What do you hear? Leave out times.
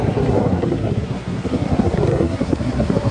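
Vintage tractor engines running under load as they pull ploughs through the field, with wind buffeting the microphone.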